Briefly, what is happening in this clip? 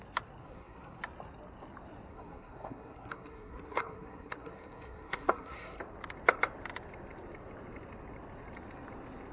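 Bicycle being ridden on pavement: a steady rush of tyre and wind noise on the camera.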